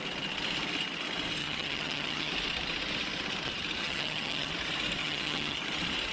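Horse-drawn sickle-bar mower running steadily as the team pulls it through standing hay: the cutter bar's knife makes a steady, even mechanical chatter.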